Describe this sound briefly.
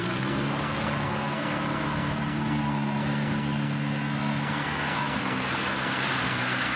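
Kubota rice combine harvester's engine revving hard under load as its tracks work through deep mud.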